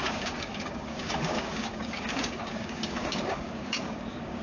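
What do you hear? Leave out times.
Dry twigs snapping as they are broken by hand to feed a small campfire.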